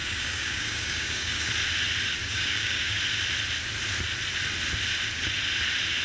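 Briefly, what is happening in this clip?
Powerboats running at speed: a steady rush of wind and water over engine drone.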